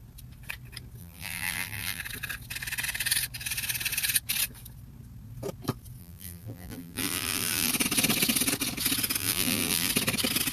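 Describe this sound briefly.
A knife blade scraping the cosmoline-soaked surface off a wooden Lee Enfield stock piece, in repeated strokes broken by short pauses.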